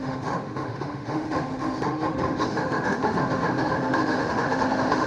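1:32 scale live-steam model of NSWGR C38 locomotive 3801 running, its exhaust chuffing in a rapid, even beat that grows louder as it comes closer.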